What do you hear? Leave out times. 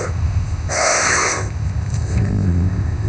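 Hedge trimmer cutting shrubs in seven short bursts, the motor spinning up with a brief rise in pitch each time it is triggered.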